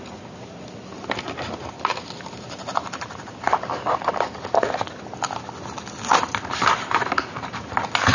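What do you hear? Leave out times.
Plastic-and-cardboard packaging of a Hot Wheels Premium die-cast car being handled and opened.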